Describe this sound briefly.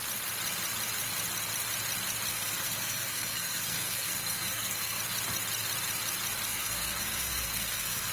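Honda Elysion's engine idling steadily, warm after about ten minutes' running on fresh oil.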